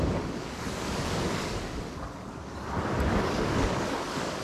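Ocean surf crashing and churning against the foot of a rock cliff, with wind buffeting the microphone. The wash swells twice: once at the start and again about three seconds in.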